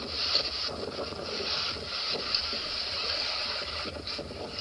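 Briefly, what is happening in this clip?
Footsteps crunching in snow on a hiking trail, under a steady hiss.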